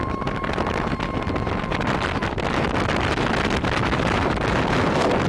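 A woman's long, high-pitched scream that fades out about two seconds in, over steady wind noise on the microphone and the hiss of a snow tube sliding fast down a snow run.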